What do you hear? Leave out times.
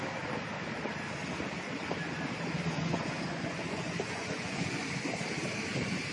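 Steady outdoor city-street noise: a constant wash of distant traffic and rumble, with wind on a handheld microphone.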